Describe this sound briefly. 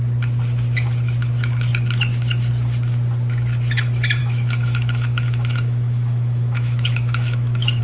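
Soft scratchy, crackling strokes of a small foam roller spreading varnish over a napkin-decoupaged plaque, coming in clusters with short pauses, over a steady low hum.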